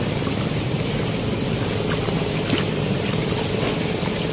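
Water rushing steadily through a weir's sluice gate, a constant low rumble with no break.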